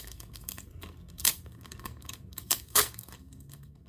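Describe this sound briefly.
Merch packaging being torn open and crinkled by hand.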